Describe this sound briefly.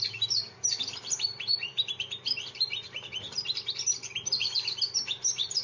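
A young songbird in training, singing a long, continuous run of rapid high chirps and twitters.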